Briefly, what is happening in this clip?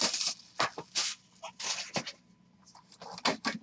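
Trading-card packaging being torn open and handled: plastic wrap and foil packs tearing and crinkling in many short, irregular bursts.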